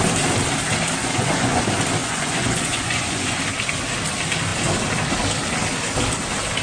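Heavy cloudburst rain falling on a waterlogged yard: a steady, even hiss, with scattered drops splashing close by.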